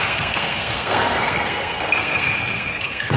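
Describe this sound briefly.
Badminton racket striking a shuttlecock.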